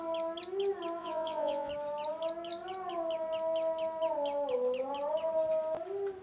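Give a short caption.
Female plain prinia (ciblek sawah) giving its rapid clicking call.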